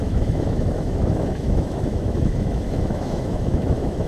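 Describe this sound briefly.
Wind buffeting the microphone on an open boat: a steady, low rumbling noise that wavers in strength.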